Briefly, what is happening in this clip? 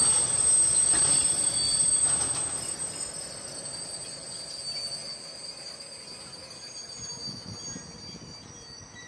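Freight train of tank wagons rolling away along the track, its wheels squealing in several high, steady tones over a low rumble. The squeal and rumble fade steadily as the train recedes.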